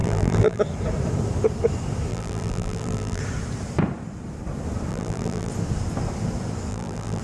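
Fireworks going off: several sharp bangs and pops of aerial shells, the loudest within the first second, another clear report about four seconds in and one more near the end, over a steady low rumble of wind on the microphone.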